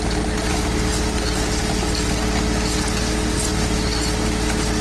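Small engine or motor running at a steady speed, driving a roller screed tube as it is pulled across wet concrete to level the slab.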